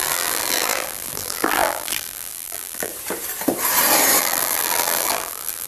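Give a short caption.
Metal filling knife scraping along a mitred coving corner joint, working off excess adhesive.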